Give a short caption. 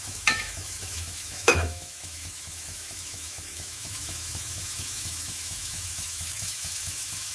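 Onion and peppers frying in olive oil in a pan, with stirring.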